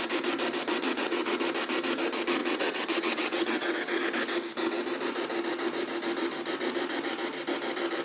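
P-SB7 spirit box sweeping through FM radio frequencies, played through an external speaker: a harsh hiss of static chopped into rapid, even pulses as it jumps from station to station.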